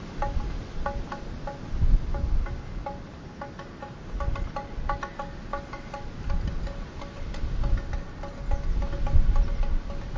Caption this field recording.
while listening to winds through the early spring forest, wind rattle started to turn ...